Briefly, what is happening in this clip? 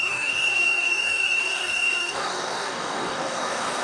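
Metal lathe turning a steel shaft.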